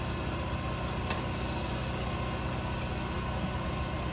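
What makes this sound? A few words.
hum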